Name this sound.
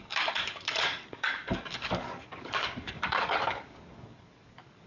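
heat-shrink wrap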